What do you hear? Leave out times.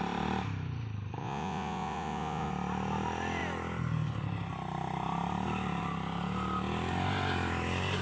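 Honda Revo 110 cc single-cylinder four-stroke motorcycle engine of a homemade mini truck running under load as the truck drives over rough grass.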